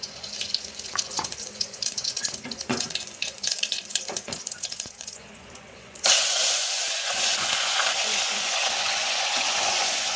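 Hot oil crackling and popping with garlic frying in it. About five and a half seconds in, a sudden loud, steady sizzle starts as raw buffalo meat goes into the hot oil.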